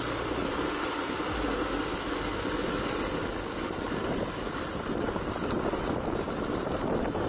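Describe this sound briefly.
Motorcycle running along a street, engine and road noise steady.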